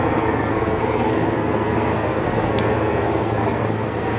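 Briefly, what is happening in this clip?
A motor engine running steadily at idle: a low, even hum with a wash of harbour noise over it.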